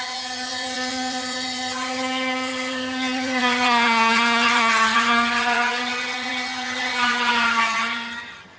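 Small trim router running at a steady high whine as it is run along the plywood edge banding of a workbench top; the pitch sags slightly under load about three and a half seconds in, and the motor stops shortly before the end.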